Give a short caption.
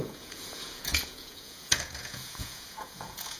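Plastic LEGO cement mixer truck being handled by hand.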